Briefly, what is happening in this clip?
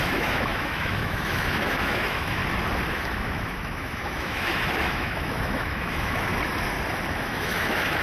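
Small waves lapping and washing up a pebbly sand shore.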